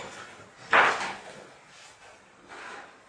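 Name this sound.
handling noise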